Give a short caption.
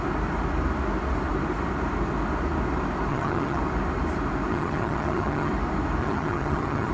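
Steady cabin noise of an airliner at cruise altitude: an even, low rush of engine and airflow that does not change.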